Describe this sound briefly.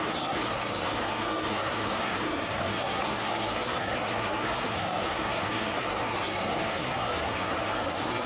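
Shallow river flowing fast over a bed of rounded stones: a steady, even rush of running water.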